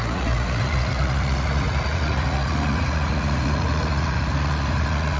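Diesel engines of an HMT 5911 and a Swaraj 963 tractor running hard under load while they pull against each other in a tochan tug-of-war: a loud, steady, low engine drone with an even firing pulse.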